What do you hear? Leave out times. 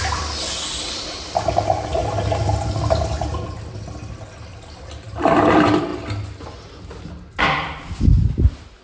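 A 1966 Eljer Auburn toilet bowl flushes through its flushometer valve.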